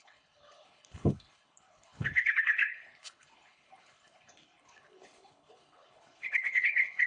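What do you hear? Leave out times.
Yellow-vented bulbul calls.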